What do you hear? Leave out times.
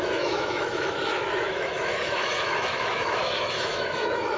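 An engine running steadily, its drone wavering slowly in pitch.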